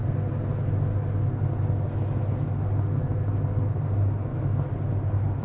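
A steady low machine hum, even in level throughout, like a running kitchen appliance motor or fan.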